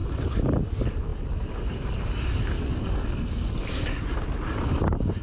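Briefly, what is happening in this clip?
Wind rushing over a helmet-mounted camera, mixed with the rumble and rattle of a mountain bike descending a dirt trail at speed.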